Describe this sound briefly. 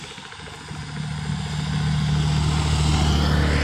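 An engine passing by.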